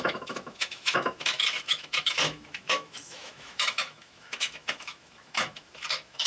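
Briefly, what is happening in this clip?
Hands working at a glass shelf: many small clicks and taps as light-strip wires and clips knock against the glass.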